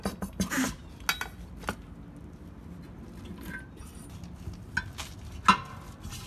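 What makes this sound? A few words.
bead breaker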